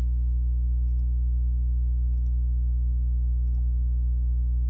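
Steady low electrical mains hum on the recording, with a few faint computer-mouse clicks as edges are selected one by one.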